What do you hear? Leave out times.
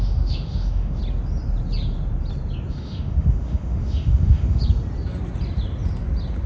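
Many small songbirds chirping busily, short quick downward-sweeping notes overlapping throughout.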